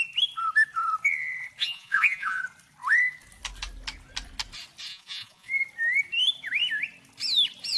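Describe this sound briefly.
White-rumped shama (murai batu) singing a fast run of varied whistled notes and quick sweeps, mixed with dry crackling 'kretekan' rattle notes of a spotted juvenile (trotol) shama.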